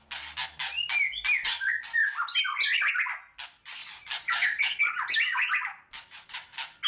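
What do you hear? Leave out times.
White-rumped shama (murai batu) singing loudly: a long, varied run of fast whistles, chatters and rattling notes in phrases broken by brief pauses, ending just before the close.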